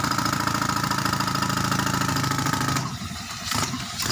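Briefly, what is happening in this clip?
Pneumatic breaker hammer, fed by a tractor-driven air compressor, hammering rapidly into rock in long bouts over the compressor engine's steady running.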